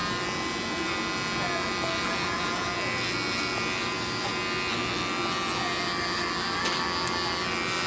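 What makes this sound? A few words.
electric trimmer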